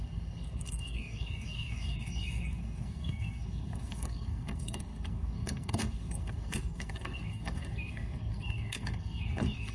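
A key clicking in a shed door's T-handle lock as it is turned, a few sharp metal clicks with the loudest about nine and a half seconds in, over a steady low rumble.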